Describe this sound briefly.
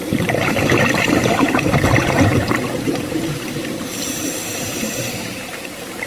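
Underwater sound of a diver's scuba regulator.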